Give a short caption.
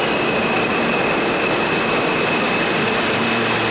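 R160B subway train arriving in an underground station.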